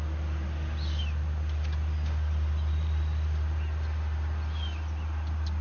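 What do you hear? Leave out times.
Steady low hum of an engine or motor running without a break.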